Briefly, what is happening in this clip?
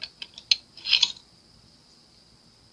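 A few light plastic clicks from handling a small needle-tip applicator and bottle.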